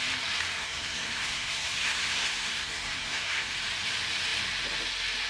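Noodles, fried chicken pieces and chilies sizzling in hot oil in a wok while a spatula stir-fries and tosses them: a steady sizzle that swells slightly as the food is turned.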